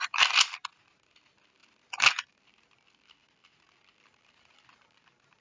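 2x2 Rubik's cube being turned by hand: two quick bursts of clicking plastic layer turns, the first about half a second in and the second at about two seconds, with faint ticks of smaller turns in between.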